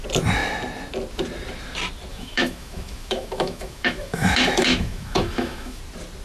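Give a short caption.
Scattered clicks, knocks and rattles of pliers and small metal parts being handled at a petrol lawnmower's carburettor.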